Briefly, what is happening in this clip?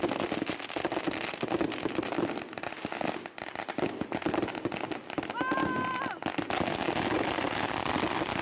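Ground fireworks going off continuously: fountains hissing and crackling with dense rapid pops and bangs.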